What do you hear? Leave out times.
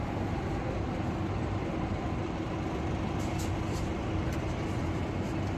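Steady city street noise of traffic.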